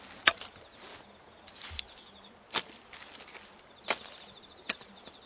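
Sharp wooden knocks, four or so spaced one to two seconds apart, the loudest about half a second in: dry sticks being chopped on a tree-stump block and tossed onto a pile of kindling.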